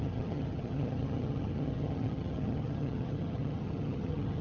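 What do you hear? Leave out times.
Jabiru J120 light aircraft's engine and propeller running steadily in cruise, heard inside the cabin as an even low drone with a hiss of rushing air.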